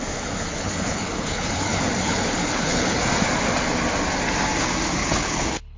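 An off-road SUV's engine running as it crawls over a rocky, muddy track toward the microphone, mixed with a dense rush of noise that grows slightly louder. It cuts off abruptly near the end, giving way to a quieter, steady engine hum.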